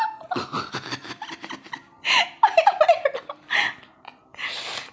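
A person giggling in a run of short, high-pitched notes falling in pitch, with breathy laughs, over rustling and scratching against fabric.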